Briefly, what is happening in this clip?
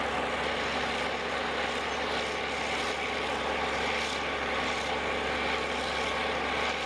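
Caterpillar crawler bulldozer's diesel engine running steadily under load while it pushes a pile of sandy soil with its blade.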